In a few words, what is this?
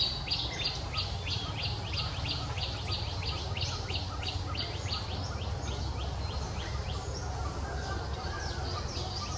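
animal call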